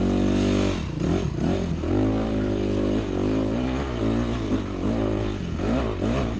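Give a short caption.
Yamaha 250F four-stroke single-cylinder dirt bike engine, heard close up from the bike, revving up and down repeatedly as it is ridden through the trail.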